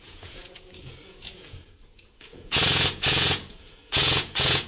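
Ares Amoeba 009 airsoft electric rifle, with high-torque motor and 18:1 gears, firing four short full-auto bursts of about a third of a second each. They come as two quick pairs about a second apart.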